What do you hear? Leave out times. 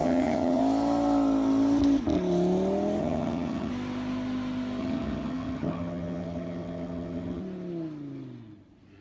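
Audi RS3's turbocharged five-cylinder engine revving as the car accelerates away.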